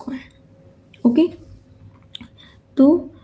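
Mostly quiet pause in a woman's speech: a breath and a soft spoken 'okay', with one faint short click just before the end.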